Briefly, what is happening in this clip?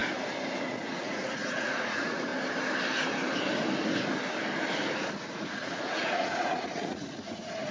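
Jet engines of a Boeing 777-200ER airliner heard from a distance as it comes in on final approach and lands: a steady jet rush with a thin high whine.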